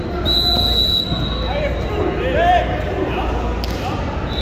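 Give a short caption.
Whistle blasts in a reverberant gym during a wrestling match: three steady high blasts.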